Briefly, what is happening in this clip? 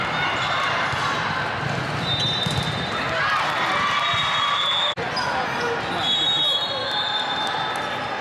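Busy multi-court volleyball hall: many overlapping voices from players and spectators calling and chattering, with the knocks of volleyballs being hit and bouncing on the hard court. Short high squeaks recur throughout, from shoes on the court.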